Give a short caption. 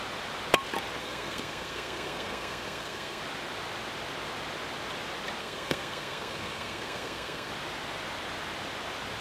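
Steady rushing of a rocky mountain creek.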